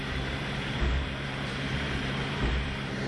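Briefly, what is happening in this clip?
A steady low machine hum holding a few pitched tones.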